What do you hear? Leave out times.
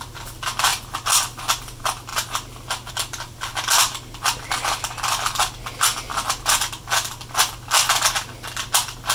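3x3 Rubik's cube being turned fast by hand: quick runs of plastic clicking and clacking as the layers snap round, with brief pauses between runs.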